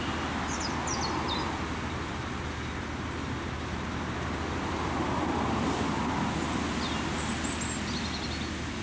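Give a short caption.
Class 09 diesel shunter's six-cylinder English Electric engine running at a distance.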